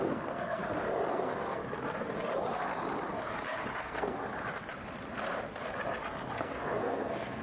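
Skateboard wheels rolling and carving around a concrete pool: a continuous rumble that rises and falls, with a few faint clicks.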